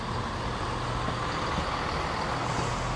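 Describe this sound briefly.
Class 170 Turbostar diesel multiple unit running along the platform, its underfloor diesel engines droning and wheels rumbling on the rails.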